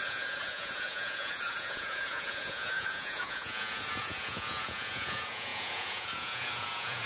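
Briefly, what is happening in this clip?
Handheld angle grinder grinding the steel of a tractor trolley body, a steady motor whine over the hiss of the disc on metal.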